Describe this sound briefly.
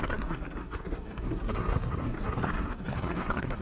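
Wind buffeting the camera microphone: a loud, steady rushing noise, heaviest in the low end, that swells and dips slightly.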